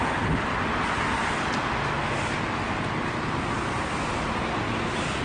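Steady background noise with a heavy, uneven low rumble.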